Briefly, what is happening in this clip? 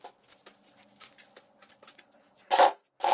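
Handling noise from a phone being carried and moved about: light clicks and taps.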